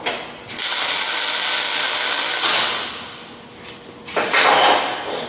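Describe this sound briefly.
MIG welder tack-welding steel plate.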